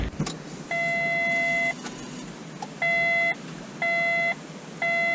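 The BYD e6 electric car's dashboard chime beeping as the car is switched on: one beep lasting about a second, then three shorter beeps about a second apart.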